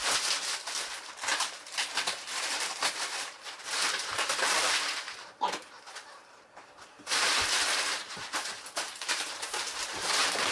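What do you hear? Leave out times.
Clear plastic wrap crinkling and rustling as it is pulled off a new foam mattress, coming and going in spells with short pauses.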